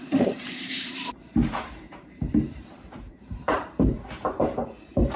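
Flour dusted by hand onto a wooden board, a short hiss, then a wooden muddler rolling out pie dough on the board, with rubbing and a series of dull wooden knocks.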